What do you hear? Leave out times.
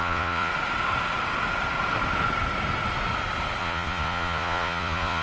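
Triumph Bonneville T120 motorcycle cruising at a steady speed: its parallel-twin engine running under steady wind and road noise.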